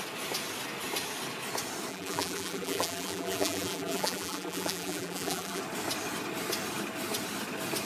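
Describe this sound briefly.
Fully automatic small paper bag making machine running steadily.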